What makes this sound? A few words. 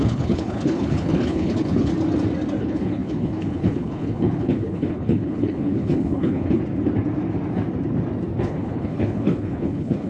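diesel train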